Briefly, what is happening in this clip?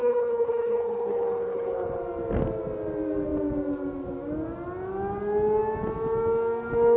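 Several outdoor warning sirens sounding together in their weekly test on the attack signal.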